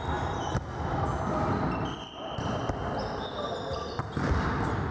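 Volleyball being hit during play in an echoing sports hall, with sharp slaps of hands on the ball, short high squeaks from shoes on the gym floor, and players' voices.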